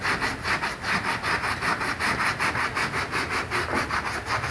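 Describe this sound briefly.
Damp sea sponge scrubbing wet grout across a glass mosaic panel in quick, even back-and-forth strokes: wiping away excess grout.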